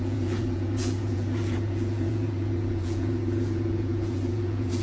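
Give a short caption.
Steady low machine hum.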